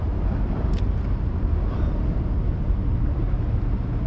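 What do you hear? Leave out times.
Steady low rumble of wind buffeting the microphone.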